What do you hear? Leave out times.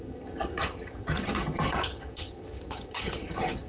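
Screwdriver prying and working into an oyster shell to shuck it.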